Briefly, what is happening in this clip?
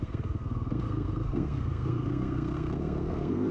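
Yamaha YZ450 dirt bike's four-stroke single-cylinder engine running hard, its pitch rising and falling repeatedly as the throttle is opened and closed.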